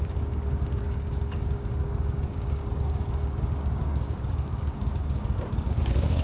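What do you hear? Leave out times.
An engine running steadily.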